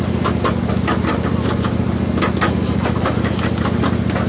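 Miniature ride-on train running along its track: a steady low engine hum with irregular clicks and clacks over it.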